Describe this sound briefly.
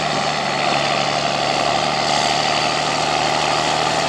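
A John Deere 7810 tractor's six-cylinder diesel engine runs steadily under load as it pulls a cultivator through dry stubble.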